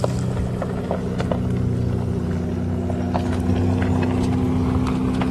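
Electric Mercedes G580 creeping closer on a dirt track: a steady low hum grows slowly louder, with irregular clicks and crunches from gravel and stones under its tyres.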